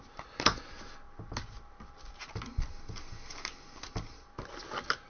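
Trading cards being handled and sorted by hand: cards sliding over one another with scattered soft clicks and taps, over a faint steady hum.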